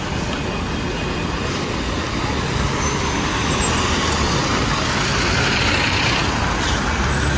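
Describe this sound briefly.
City street traffic.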